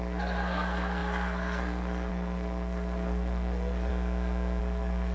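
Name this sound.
mains hum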